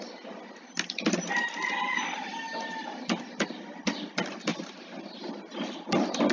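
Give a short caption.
Computer keyboard being typed on: a few scattered key clicks.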